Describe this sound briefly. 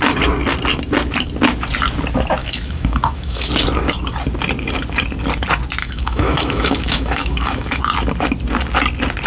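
Close-miked eating of cold buckwheat noodles in broth.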